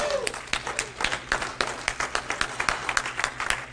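Hands clapping, about five sharp claps a second in an even rhythm, from one person or a few people rather than a full crowd.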